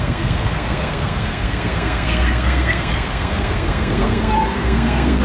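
Steady outdoor background noise with a strong low rumble, and a few short, faint bird chirps about one and a half to two and a half seconds in and again near the end.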